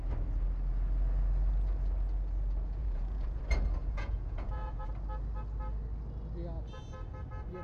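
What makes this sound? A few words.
vehicle horn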